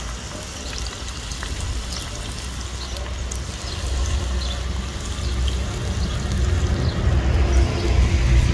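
Sausages and potatoes sizzling in fat on a tanjurača disc-plough pan over a wood fire: a steady frying hiss scattered with small pops, over a low wind rumble on the microphone. The sizzle grows a little louder in the second half.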